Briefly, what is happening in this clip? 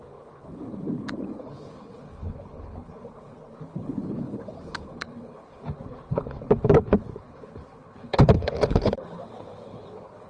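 Scuba diver breathing through a regulator underwater.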